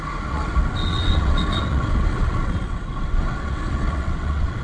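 Yamaha R15 V3 motorcycle riding at low speed in city traffic, its single-cylinder engine running under a steady low rumble of wind on the camera microphone. A brief high-pitched chirp sounds about a second in.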